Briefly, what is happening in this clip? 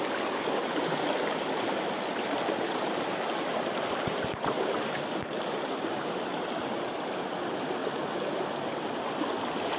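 Shallow river rushing steadily over rocks, with a few faint knocks.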